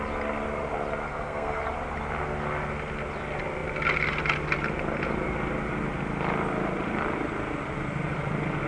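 Police helicopter flying overhead: a steady drone of rotor and engine with several held tones. About three and a half to four and a half seconds in there is a short burst of higher-pitched sounds.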